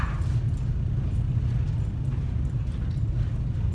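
A small dog working a scent search on a leash: faint jingling of its collar tags and light high clicks, with one short breathy burst just after the start. A steady low room hum runs underneath.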